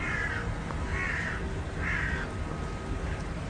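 Three short bird calls, about a second apart, over a faint outdoor background.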